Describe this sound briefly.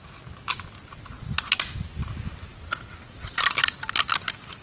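Thin plastic water bottle crinkling and clicking in the hands while a firecracker is pushed into its mouth, in scattered clusters of sharp crackles.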